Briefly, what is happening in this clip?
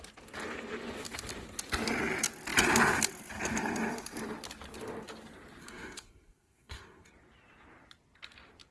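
Mountain bike riding past close by on a dirt and rock trail.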